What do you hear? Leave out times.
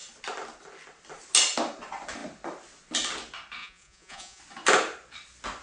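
Irregular light clicks and plastic clatter of spoke covers being pressed and wrapped onto a dirt bike wheel's metal spokes by hand.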